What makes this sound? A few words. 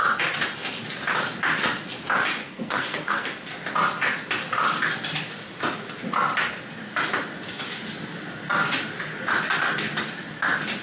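cat claws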